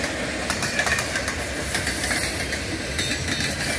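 Freight cars of a manifest train rolling past, a steady rumble with wheels clacking over the rail joints. The draft from the passing cars buffets the microphone.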